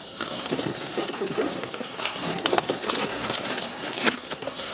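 Footsteps of hikers walking through grass and undergrowth, with rustling of clothing and backpacks and scattered sharp clicks.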